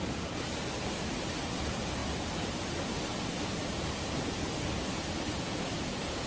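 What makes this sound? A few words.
waterfall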